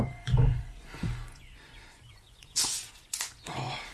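A thump at the start, then about three seconds in a beer can is cracked open: a short sharp hiss followed by a couple of clicks.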